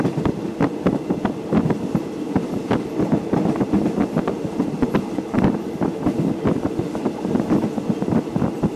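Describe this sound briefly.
Passenger train running along the track, with a steady rumble and the clickety-clack of its wheels over the rail joints.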